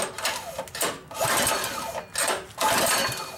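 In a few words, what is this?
pull starter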